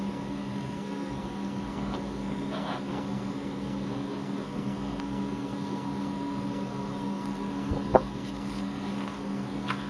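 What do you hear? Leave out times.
Steady low hum with a few sharp clicks and short paper rustles from an art book's glossy pages being handled and turned.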